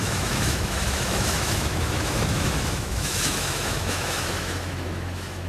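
A boat's engine running steadily as a low hum, under wind buffeting the microphone and the rush of choppy water against the hull.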